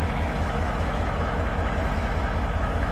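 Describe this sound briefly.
G22 diesel locomotive's engine running with a steady low pulse as it moves slowly along the track.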